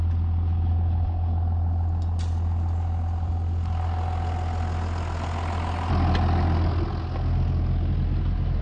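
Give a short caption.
Tractor engine running steadily with a constant whine, heard from inside the cab.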